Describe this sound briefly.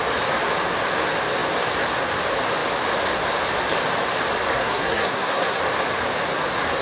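A steady, even rushing noise with no breaks or rises.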